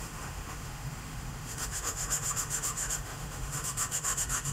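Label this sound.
marker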